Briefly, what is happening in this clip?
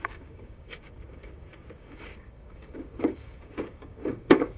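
Scattered clicks and knocks of hands working on the front body panel of an S12X Vita Monster mobility scooter.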